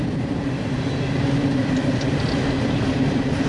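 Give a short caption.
Norfolk Southern coal hopper cars rolling past at close range: a steady, even rumble of steel wheels on rail with a constant low drone.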